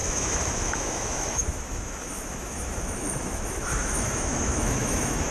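Steady, high-pitched insect chorus, an unbroken shrill trill, over a low, even rumble.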